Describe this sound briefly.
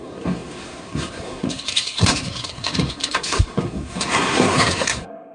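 Renovation work by hand: an irregular run of sharp knocks and taps, about a dozen, with rustling and scraping between them.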